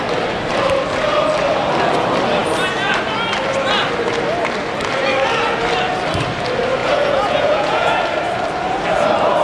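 Football stadium crowd: a steady, unbroken noise of many spectators' voices talking and calling out, with some voices holding long notes.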